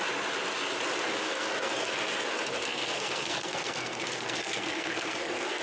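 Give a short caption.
N gauge model train running around the layout: a steady whir from the small locomotive's electric motor and wheels on the track.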